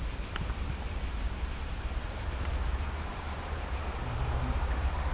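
Insects chirring steadily, a thin high-pitched buzz, over a low rumble on the microphone.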